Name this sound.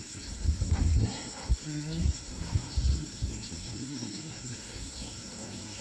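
footsteps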